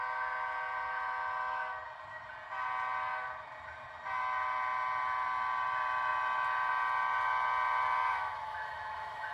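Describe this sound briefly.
HO scale Canadian Pacific diesel locomotive's sound decoder blowing its horn in the grade-crossing pattern: two long blasts, a short one.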